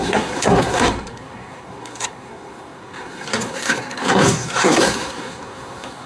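Knocks and thuds of a car's front seat being worked loose and pulled out: a heavy thump under a second in, a few single knocks, then another burst of bumping around four to five seconds in.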